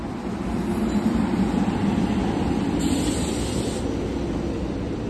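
SEPTA Regional Rail train running with a steady rumble, loudest in the first half. A brief hiss cuts in about three seconds in and lasts about a second.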